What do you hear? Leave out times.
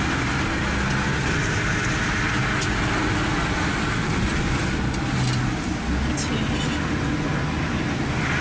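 Camper van driving, heard from inside the cab.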